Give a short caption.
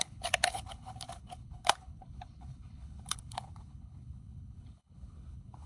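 Sharp clicks and taps of a thin aluminium drink-can stove being handled and set down on a wooden log, in quick clusters in the first two-thirds. A low steady rumble runs underneath.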